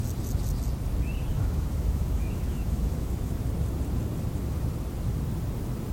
crickets in the formely "cord of death" of the berlin wall
borderline: august 3, 2011
Berlin, Germany